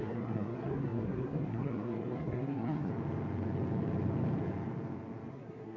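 A steady, low engine-like drone with a dense, even hum, fading away near the end.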